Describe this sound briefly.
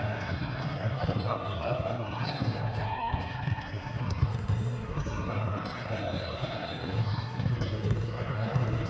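Basketball being dribbled on a hardwood court, with short high squeaks of sneakers and players' shouts, all echoing in a large hall.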